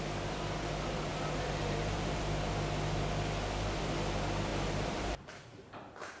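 Steady hiss of steam flowing through the supply valve and piping into a steam-heated wax press for old black combs, with a low hum underneath. It cuts off suddenly near the end, leaving a few faint knocks.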